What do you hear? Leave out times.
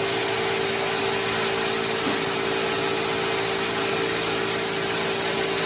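Industrial log rounding machine running steadily as its rotary cutter head turns a log round, with the chip-extraction blower carrying the shavings away: a constant machine drone with a steady hum over a dense hiss.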